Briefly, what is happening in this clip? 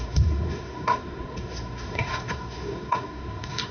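A metal spoon clicking faintly and irregularly against a plastic jug and a bowl while dressing is scraped out onto shredded fennel.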